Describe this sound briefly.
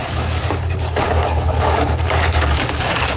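A roll of wrapping paper being handled, the paper rustling and crinkling with many irregular crackles and taps.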